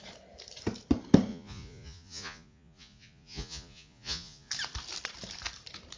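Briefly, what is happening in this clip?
Packaging rustling and crinkling as a stack of screen-protector packs is pulled out of a mailing envelope and shuffled in the hands.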